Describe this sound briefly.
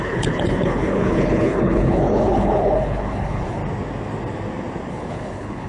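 Urban street traffic.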